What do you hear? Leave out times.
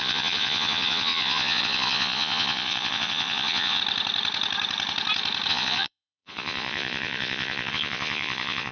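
Tubewell pump's engine chugging steadily with rapid, even pulses, and water gushing and splashing over it in the first part.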